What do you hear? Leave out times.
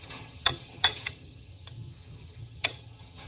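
A metal ladle clinking against a ceramic soup bowl and metal pot while soup is served: a handful of sharp clinks.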